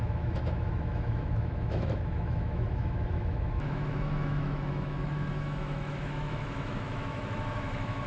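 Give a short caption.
Tractor engine running steadily, heard from inside the cab, with a few faint knocks.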